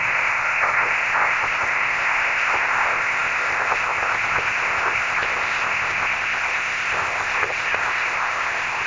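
Steady radio static hiss on the Apollo lunar surface-to-Earth voice link between transmissions, with a low hum beneath.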